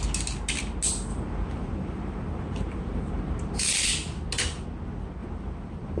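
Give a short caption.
Cardboard and plastic phone packaging being handled.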